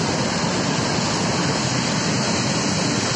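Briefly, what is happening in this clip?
Freight train of covered goods wagons rolling past on the rails: a steady, dense rumble and rattle of wheels and wagon bodies.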